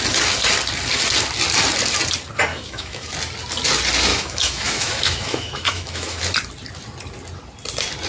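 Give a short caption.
A person eating close to the microphone, chewing mouthfuls of noodles and biting into fried chicken lollipops, with frequent sharp mouth clicks.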